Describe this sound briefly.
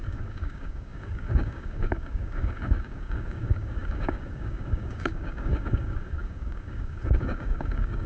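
Mountain bike rolling fast down a bumpy dirt trail: a steady low rumble with sharp knocks and rattles as it jolts over the ground.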